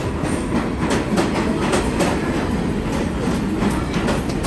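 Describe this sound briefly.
New York City subway train running into a station alongside the platform: a loud, steady rumble with many sharp wheel clicks over the rail joints.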